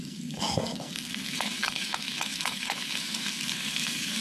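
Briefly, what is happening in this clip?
Trout fillets sizzling as they fry in a pan.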